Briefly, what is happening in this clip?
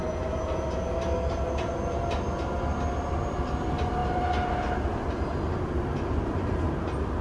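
Tokyo Metro 7000 series electric train with Mitsubishi IGBT-VVVF inverter control, heard from inside the car.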